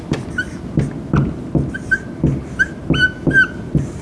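Dry-erase marker writing on a whiteboard: a run of short strokes, several of them squeaking high, with the two longest squeaks near the end.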